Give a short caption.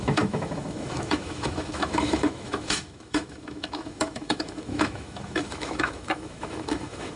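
Sharp plastic clicks and scrapes as rocker switches are prised out of a vacuum cleaner's plastic handle.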